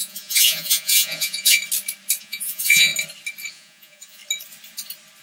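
Degus moving about their enclosure close by: a run of light, irregular clicks, taps and rustles, with a louder knock about two and a half seconds in.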